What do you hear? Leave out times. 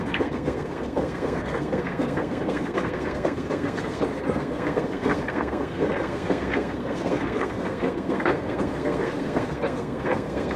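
A 1920 steam switcher locomotive rolling along the track, heard from its front pilot: a steady rumble and rattle of wheels on rail, with scattered clicks over the rail joints.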